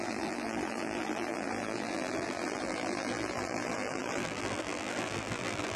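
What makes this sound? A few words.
floodwater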